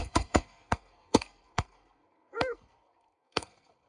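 Springfield M1A rifle in .308 with a muzzle brake fired in a fast string of shots, about five a second, with the last few spaced out and fainter. A short rising-and-falling vocal whoop follows about halfway through, then a single faint click near the end.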